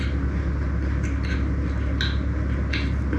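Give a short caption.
Close-up eating sounds: a person chewing, with scattered small wet mouth clicks, over a steady low hum.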